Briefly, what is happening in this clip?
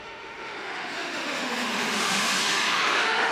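Boomerang RC jet's small turbine engine passing by in a low flyby.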